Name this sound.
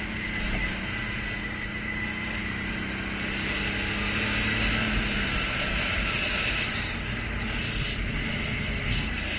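ATV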